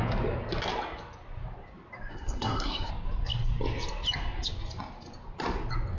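Tennis rally on a hard court: a series of sharp pops from rackets striking the ball and the ball bouncing, spaced irregularly about a second apart.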